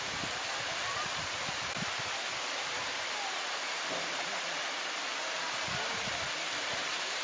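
Steady rushing hiss of water falling down the ravine's cascades.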